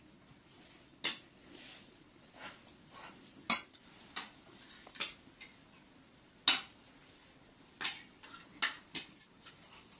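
Metal spoons and forks clinking and scraping against ceramic plates and a serving dish during a meal, in irregular sharp taps, the loudest about three and a half and six and a half seconds in.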